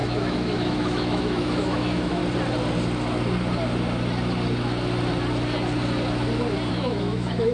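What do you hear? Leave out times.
A steady low hum made of several held pitches, with indistinct voices over it.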